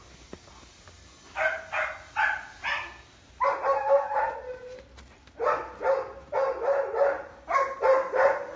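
A dog barking over and over: four barks about half a second apart a little after half a second in, then runs of rapid barks, and one last bark near the end.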